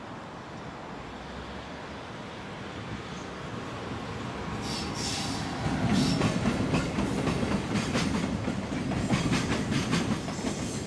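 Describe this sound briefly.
JR Freight EF210 electric locomotive hauling a container freight train, approaching with a steadily growing rumble.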